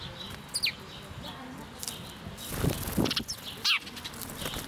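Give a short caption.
A flock of house sparrows fluttering their wings in several short bursts as they fly up to snatch food held out to them, with brief high chirps in between.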